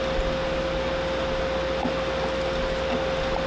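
Steady background hiss with a constant hum, and a few light metallic clicks from the Honda CA160's clutch parts being handled, most of them near the end.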